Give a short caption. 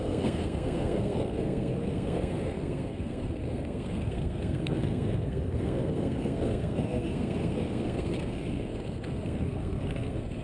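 Wind rushing over the microphone of a camera on a mountain bike riding a dirt trail, with tyres rolling over rocky ground and small clicks and rattles from the bike.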